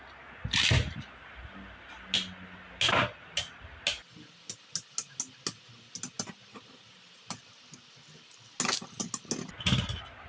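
Beyblade Burst tops clashing in a plastic stadium: a run of sharp plastic clicks and knocks, with a few loud hits and quick light clicks between, some ringing briefly near the end.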